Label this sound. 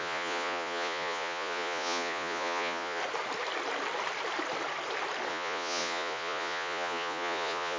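stream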